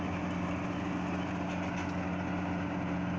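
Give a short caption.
Mechanical tomato harvester running: a steady engine hum together with the noise of its conveyors and sorting belts.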